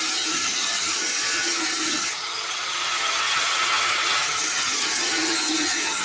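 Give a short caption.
Angle grinder cutting into rusted car-body sheet metal at the wheel arch. It runs loud and almost unbroken, with its whine sagging and recovering in pitch as the disc bites.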